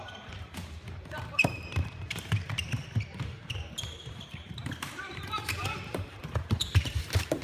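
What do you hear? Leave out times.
Floorball play in a sports hall: repeated sharp clicks and knocks of sticks and the plastic ball, and footsteps thudding on the court floor, with players' and spectators' voices calling out.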